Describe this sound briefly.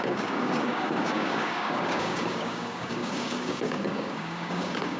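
Food-stall prep sounds: sharp knocks and clinks of utensils and dough work on a metal prep table, about eight over the stretch, over a steady background din.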